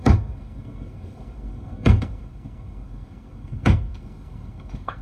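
Turntable stylus tracking the lead-in groove of a spinning vinyl record: faint surface noise with a loud pop repeating about every two seconds, three times, and a few light ticks near the end.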